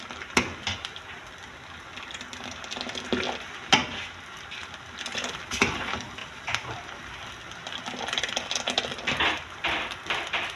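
Hot and sour soup bubbling in a pan while a spatula stirs it, with irregular knocks and scrapes of the spatula against the pan and a denser run of crackling near the end.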